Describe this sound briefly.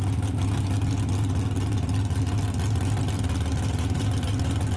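Two drag-racing pickup trucks, one of them turbocharged, idling loudly side by side at the starting line.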